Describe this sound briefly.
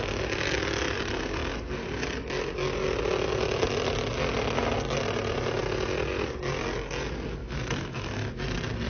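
Pickup truck doing a burnout in circles: the engine is held at high revs while the rear tyres spin on the pavement.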